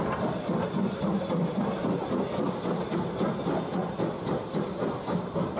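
Steam locomotive pulling a train out along the platform: an even beat of about two chuffs a second with steam hissing, as the carriages roll past.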